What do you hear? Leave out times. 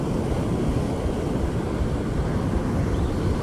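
Steady rumble of wind buffeting the microphone, mixed with surf breaking on the beach.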